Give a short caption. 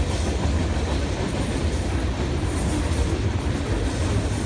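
Loaded freight train of covered hopper cars rolling past close by: a steady low rumble with the clickety-clack of wheels over rail joints.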